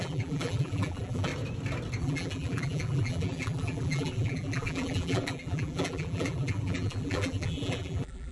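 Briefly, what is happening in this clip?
Car on the move, a steady road rumble with many small rattles and clicks from the cabin.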